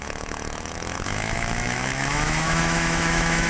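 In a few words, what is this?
brush cutter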